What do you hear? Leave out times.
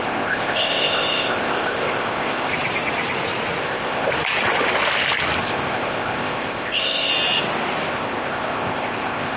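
Steady rush of water around a swimming beaver.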